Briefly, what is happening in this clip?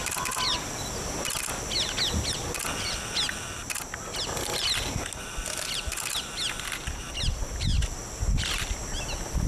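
Outdoor ambience: scattered bird chirps and calls over a steady high-pitched hum, with frequent short sharp clicks.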